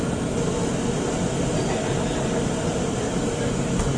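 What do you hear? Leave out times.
Commercial kitchen extraction hood and range burners running, a steady mechanical noise with a constant hum.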